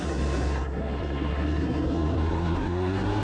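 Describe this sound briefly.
Snowmobile engine running under way across snow, heard from the rider's seat.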